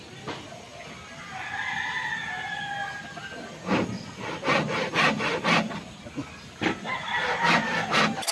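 A rooster crows once, about one and a half seconds in. Then a hand saw cuts through a wooden board in a run of uneven back-and-forth strokes.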